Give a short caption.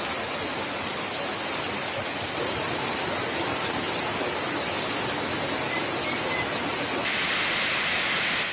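Steady rush of floodwater pouring over the overflowing Tulsi Lake spillway.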